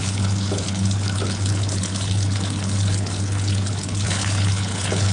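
Chicken feet adobo sizzling and bubbling in the pot as its soy-vinegar sauce cooks down almost dry, a steady crackling hiss over a low hum, with a few faint knocks.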